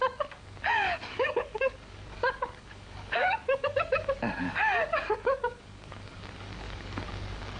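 A woman laughing in quick, high giggles for about six seconds, then a steady hiss of rain that slowly grows louder.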